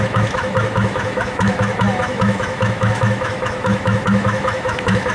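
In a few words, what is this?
boat engine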